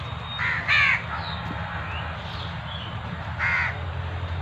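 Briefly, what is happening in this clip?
Crows cawing over and over, many short calls at irregular intervals, over a steady low background hum.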